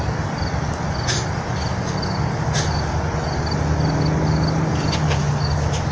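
A cricket chirping steadily, short high chirps repeating about twice a second, over a faint steady low hum, with a few sharp clicks.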